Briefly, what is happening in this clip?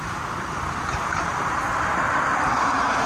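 Road traffic on a city street, a steady noise of passing vehicles with a low engine rumble.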